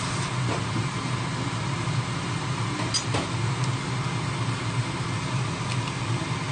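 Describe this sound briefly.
Steady whirring hum of a kitchen extractor fan running over the stove.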